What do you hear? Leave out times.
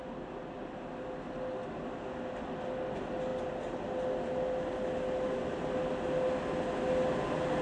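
VL80k electric locomotive hauling a freight train, approaching and passing close by, growing steadily louder. A steady hum runs through its running noise.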